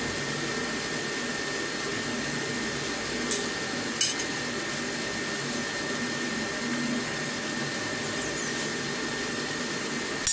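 Forge running steadily with a low rushing hum and a faint high whine while the steel heats. A light metallic tick about three and a half seconds in, and one sharp metallic clang with brief ringing about a second before the end.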